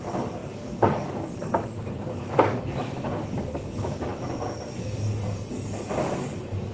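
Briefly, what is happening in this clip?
Electric passenger train running on the track, its wheels clattering over rail joints with a few sharp knocks.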